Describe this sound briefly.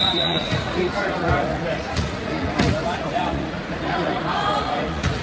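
Gym crowd chatter and calls during a volleyball match.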